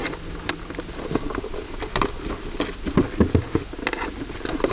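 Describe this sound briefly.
Rustling and scattered small clicks over a steady low hiss.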